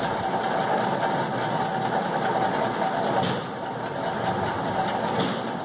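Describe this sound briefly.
A steady mechanical running noise, like a small motor or engine.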